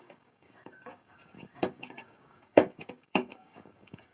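Cardboard packaging being handled: scattered clicks, knocks and light scrapes as a headphone retail box is moved over an open shipping carton. The sharpest knock comes about two and a half seconds in.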